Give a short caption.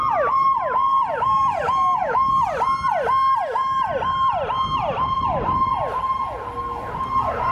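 Fire apparatus sirens on an emergency response.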